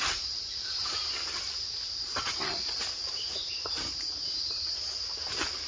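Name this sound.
insects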